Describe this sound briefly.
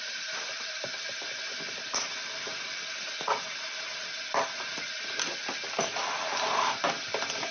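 Mecanum-wheel roller conveyor module.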